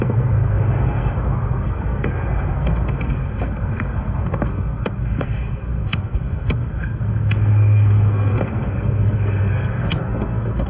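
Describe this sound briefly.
Scattered small clicks and rubbing as a new rubber pedal pad is stretched and pressed onto a car's metal brake pedal, over a steady low hum.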